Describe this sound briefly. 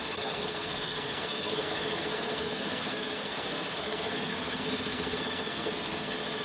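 Electric coffee mill running steadily as it grinds roasted coffee beans, the motor and grinding burrs making an even mechanical whir.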